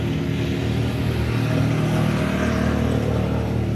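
Steady hum of a motor vehicle's engine, swelling a little in the middle.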